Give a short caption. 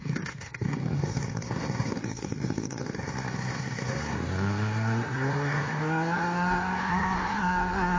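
Kawasaki TG24 24 cc two-stroke brush-cutter engine pull-started, idling.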